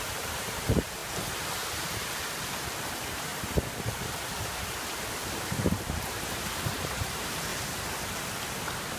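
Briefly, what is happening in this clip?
Heavy thunderstorm rain pouring down steadily on a flooded street and the canopy overhead.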